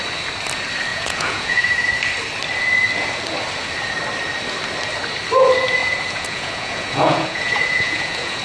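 Night chorus of insects and frogs: a steady high trill with shorter, slightly lower calls coming and going, over the faint wash of river water. Two short louder sounds stand out about five and seven seconds in.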